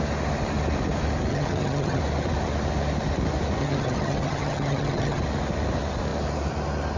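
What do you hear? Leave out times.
Residential air-conditioning condenser running: compressor and condenser fan giving a steady low hum. The unit is running again after its failed run capacitor was replaced.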